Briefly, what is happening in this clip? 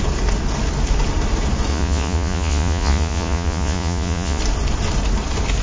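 Raw tuna loin sizzling on a wire rack held over the open flame of a portable butane stove, the fish's oil hissing as its surface is seared for tataki.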